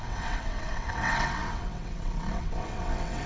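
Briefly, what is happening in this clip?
Off-road motorcycle engines ticking over at idle.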